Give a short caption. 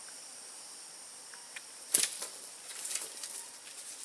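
Forest insects droning steadily in high, even tones.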